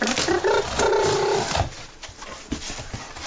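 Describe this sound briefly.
A cardboard shipping box being slit open with a knife and its flaps pulled apart.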